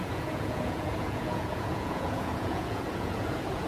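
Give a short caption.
Steady indoor mall background noise: an even hiss and rumble like ventilation, with a faint steady hum.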